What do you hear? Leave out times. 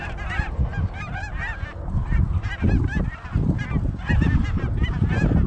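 A large flock of small Canada geese (cackling and lesser Canada geese) calling in flight, many short high honks overlapping continuously, over a steady low rumble.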